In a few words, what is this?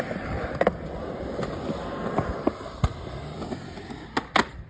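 skateboard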